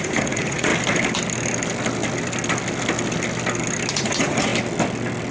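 Bicycle drivetrain turning on a stand while the rear derailleur shifts: irregular clicking of the chain moving across the cassette sprockets. The freshly adjusted derailleur is settling the chain into top gear.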